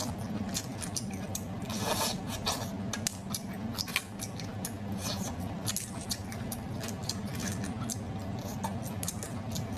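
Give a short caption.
Clam shells clicking and clinking against one another and the metal bowl as steamed clams are picked up and eaten, with wet mouth sounds of sucking and chewing the clam meat. Many short sharp clicks come irregularly throughout.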